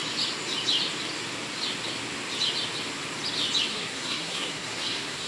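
Birds chirping outdoors: short, high chirps at irregular intervals, about one every second or so, over a steady background hiss.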